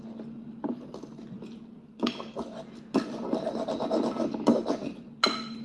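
Metal fork clinking and scraping against a ceramic bowl, with a few sharp clicks and a longer stretch of scraping in the middle.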